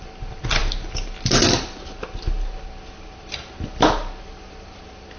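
Small cardboard trading-card box being handled and opened: a few short taps and scrapes as the seal is cut and the lid slid off, the loudest about a second in.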